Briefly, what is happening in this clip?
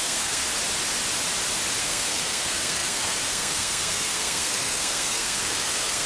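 Whitewater of a river falls rushing over rock ledges: a loud, steady hiss that does not change.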